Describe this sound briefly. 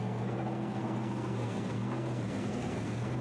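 Lifted mud trucks' engines running at low revs as they wade through deep flood water.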